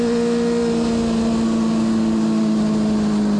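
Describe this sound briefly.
Onboard sound of a carburettored race motorcycle's engine with its revs falling steadily as the bike slows, over constant wind rush.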